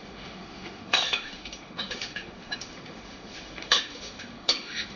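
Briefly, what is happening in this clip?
Metal spoons clinking and scraping on ceramic plates, irregular sharp clicks throughout as two people scoop rice and bread.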